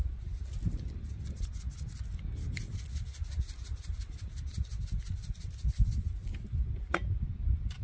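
Seasoning shaken from a spice shaker over a steak on a grill: quick repeated scratchy rattling strokes, with a sharp click about six and a half seconds in, over a steady low rumble.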